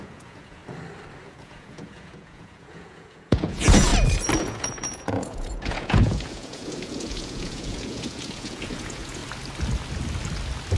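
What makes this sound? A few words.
rain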